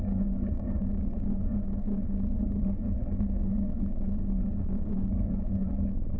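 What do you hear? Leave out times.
A buggy's engine running at a steady speed: a loud, even drone over a deep rumble, with no change in pitch.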